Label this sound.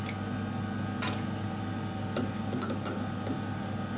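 wrench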